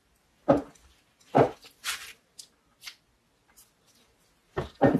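Scattered sharp knocks and clicks of a metal hand drill gear wheel being handled on a wooden workbench, the loudest about one and a half seconds in, with a double knock near the end.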